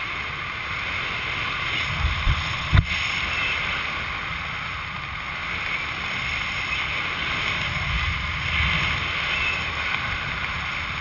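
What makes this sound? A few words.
wind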